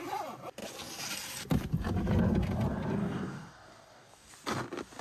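A sharp clunk about one and a half seconds in, then a second and a half of loud low rumbling. Near the end come several footsteps crunching in packed snow.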